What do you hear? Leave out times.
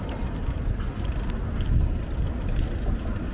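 Wind rumbling on the microphone during a bicycle ride, with road noise beneath.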